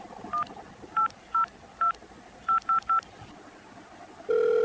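Smartphone keypad dialling tones: about eight short two-note beeps at an uneven pace as a phone number is keyed in. Near the end a steady calling tone starts as the call goes through.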